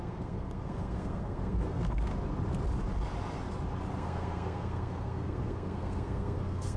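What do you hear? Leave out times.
Car driving at highway speed, heard from inside the cabin.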